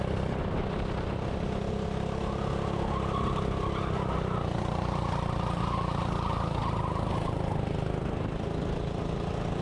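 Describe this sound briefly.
Small go-kart engine running steadily under load.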